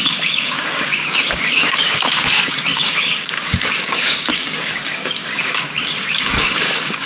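Scattered sharp clinks and taps of spoons against plates and metal bowls during a meal, over a background of chirping birds.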